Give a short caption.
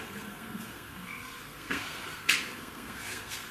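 A few faint knocks and clicks.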